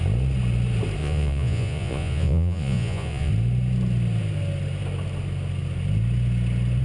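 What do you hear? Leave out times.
4x4 truck engine under the hood, close up, running at a steady low drone.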